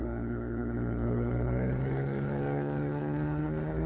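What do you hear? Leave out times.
KTM 1290 Super Duke R's V-twin engine pulling hard under acceleration.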